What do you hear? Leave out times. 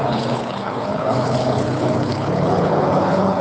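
A pack of 1960s saloon racing cars, from big American Ford saloons to Minis, accelerating through a corner one after another, several racing engines running at once with their pitches overlapping.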